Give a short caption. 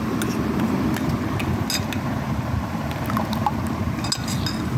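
A metal spoon beating thick yogurt and cream in a glass bowl: steady wet churning with frequent sharp clinks of the spoon against the glass.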